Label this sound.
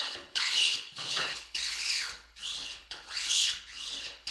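hand plane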